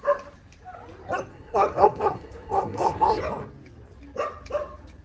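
Dogs barking and yipping in short, repeated bursts.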